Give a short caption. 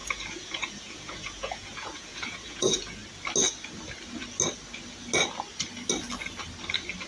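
A man chewing spaghetti.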